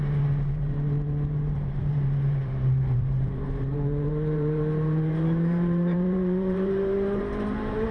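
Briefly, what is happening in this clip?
Supercharged Toyota Celica 2ZZ-GE 1.8-litre four-cylinder engine under hard track driving, heard from inside the cabin, its pitch rising and falling with the revs.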